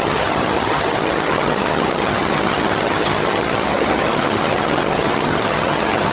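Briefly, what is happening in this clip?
Steady rain falling, an even hiss of many drops, with the odd louder drop standing out now and then.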